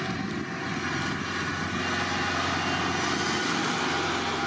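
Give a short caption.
Diesel engine of a Mercedes-Benz Unimog U5023 fire tender running steadily as the truck drives.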